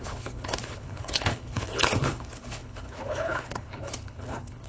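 Cellophane shrink-wrap on a trading-card booster box crinkling and tearing under gloved fingers as it is picked open, in irregular crackles with louder rips about one and a half and two seconds in.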